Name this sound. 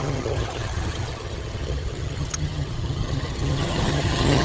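ocean waves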